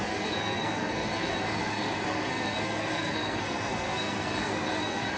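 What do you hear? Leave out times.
Boeing 747-400F's jet turbines running at ground idle: a steady whine over a broad rushing hiss, with no change in level or pitch.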